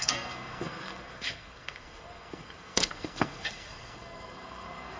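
Steady hum of packaging machinery with a few sharp metallic clicks and knocks, the loudest about three seconds in.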